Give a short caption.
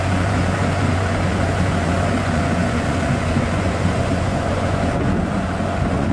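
Heavy truck engine idling steadily close by, a constant low drone, while cars roll slowly past.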